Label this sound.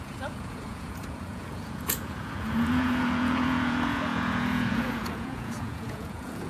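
go-kart engine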